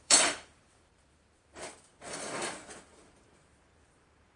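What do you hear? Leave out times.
Steel clanking on a steel welding table.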